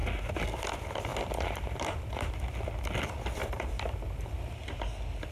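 Sheets of white paper from a taped-together paper mask crinkling and rustling as they are handled, in irregular sharp crackles.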